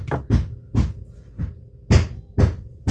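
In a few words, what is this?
utensil knocking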